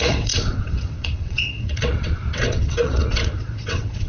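Wire cutters snipping and working on the thin orange and yellow lead wires of a zone valve motor: two sharp clicks close together near the start, then fainter clicks and light handling of the tool.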